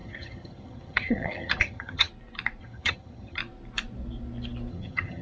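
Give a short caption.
A run of sharp, irregular clicks and taps from a small Tillotson HR76A carburetor being turned over and handled in the hands.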